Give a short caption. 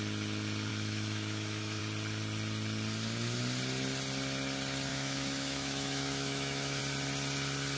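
Portable fire pump engine running at high revs, pushing water through the hoses. It holds one steady pitch.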